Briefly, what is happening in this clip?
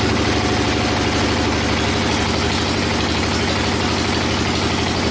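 Band sawmill running steadily, its blade sawing lengthwise through a teak log on the carriage.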